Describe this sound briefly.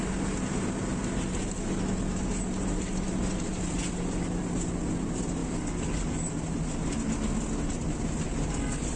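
Steady engine drone and road noise of a coach bus driving on a highway, heard from inside the cabin.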